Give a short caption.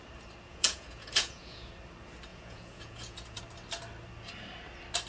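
Scattered small metallic clicks and clinks of screws and a metal license plate bracket being handled as the bracket is unfastened from a motorcycle's tail.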